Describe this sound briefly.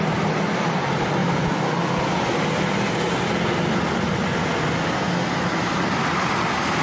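Steady road traffic noise from cars and buses passing on a multi-lane road.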